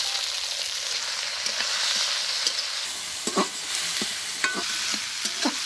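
Chopped tomatoes and onions sizzling steadily in hot oil in a metal kadai. From about three seconds in, a metal spatula stirring them scrapes and clicks against the pan.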